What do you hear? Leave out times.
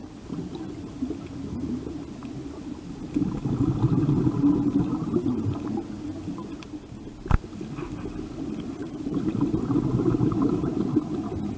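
Scuba diver breathing through a regulator underwater.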